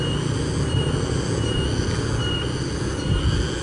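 A steady low rumbling noise in the open air, with a short high-pitched chirp repeating several times across it.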